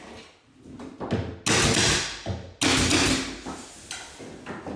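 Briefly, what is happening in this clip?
Irregular knocks and thuds as a long piece of wooden crown molding is handled, bumped and pressed up against the ceiling.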